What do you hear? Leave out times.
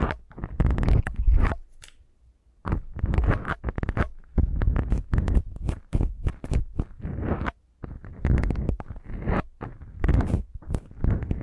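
Plastic syringes with needles worked close against the foam windscreens of a recorder's microphones.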